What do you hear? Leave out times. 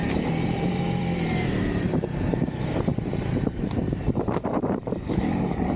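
Honda CRF300L dual-sport motorcycle's single-cylinder engine running under way, its engine speed rising and falling.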